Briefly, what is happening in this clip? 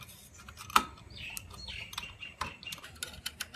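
Irregular small metallic clicks and taps of bicycle rear brake hardware being handled: a coil return spring and cable clamp being fitted to the hub brake lever.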